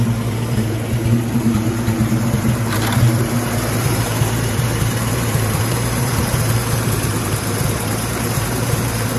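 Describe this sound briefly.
1956 Dodge H6 truck's old flathead engine idling steadily on its freshly rebuilt carburetor.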